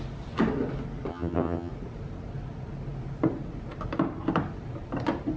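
Scattered knocks and clicks, about ten over the few seconds, of kitchen cupboards and dishes being handled.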